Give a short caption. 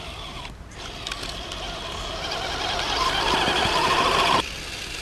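Electric motors and gear drive of a three-motor scale RC crawler on snow tracks, whining as it pushes through deep snow.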